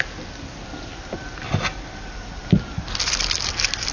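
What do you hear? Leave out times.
Tea poured from a teapot and hot water run from a samovar's tap into cups, the pitch of the stream rising as each cup fills.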